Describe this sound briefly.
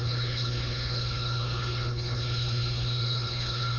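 Steady electrical hum throughout.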